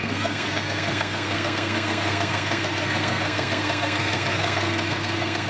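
Metal lathe running steadily with an even motor hum while a 3.5 mm twist drill is fed from the tailstock into the spinning workpiece, drilling out its bore.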